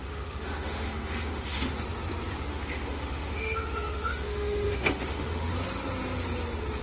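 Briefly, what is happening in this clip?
Excavator's diesel engine running steadily with a deep rumble, with scattered metallic clanks and short squeaks from the working machine.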